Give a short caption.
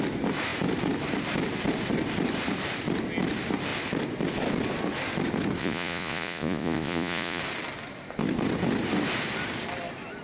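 Aerial fireworks going off in a dense, continuous barrage of bangs and quick crackling pops.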